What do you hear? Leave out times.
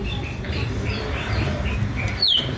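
Male greater green leafbird singing two rapid runs of short, sharp chirping notes.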